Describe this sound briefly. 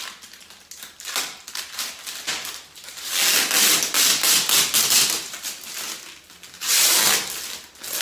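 Thin clear plastic protective film being peeled and crumpled off a stainless-steel refrigerator door, crinkling and rustling in repeated irregular bursts.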